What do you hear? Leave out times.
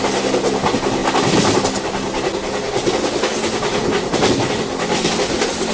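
Train running on the line, a steady rumble with wheel noise on the rails.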